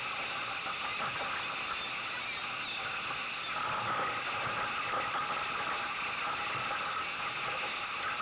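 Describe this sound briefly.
Steady, loud rushing hiss of water and wind streaming past an F16 catamaran hull sailing at speed, heard close up from the bow.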